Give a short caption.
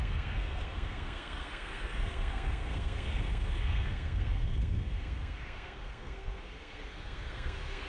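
Boeing 747-400's four turbofan engines at takeoff thrust as the jet lifts off and climbs away: a deep, crackling rumble that swells and eases in slow waves.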